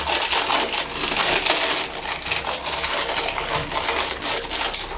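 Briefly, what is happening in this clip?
Baking paper crinkling and rustling as a baked meringue is handled and eased off it onto a cake stand, with scattered small crackles and taps.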